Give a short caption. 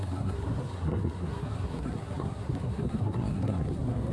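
Wind buffeting the microphone: a loud low rumble that rises and falls in gusts.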